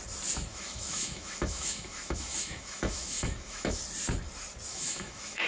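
Floor pump being worked in steady strokes, about two a second, inflating a tubeless tire. Near the end the tire bead pops once, sharply, onto the rim: the sign that the bead is locked in.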